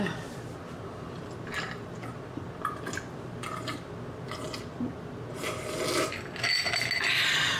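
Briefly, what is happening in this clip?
Ice cubes clinking in a glass of water as it is lifted and drunk from.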